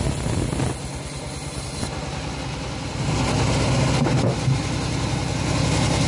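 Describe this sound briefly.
A homemade bandsaw mill running steadily.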